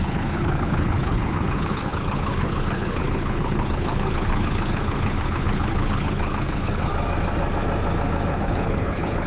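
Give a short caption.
Diesel engine of a YTO NLX 1054 tractor running steadily.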